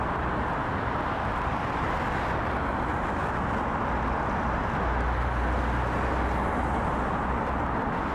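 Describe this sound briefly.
Steady road traffic noise.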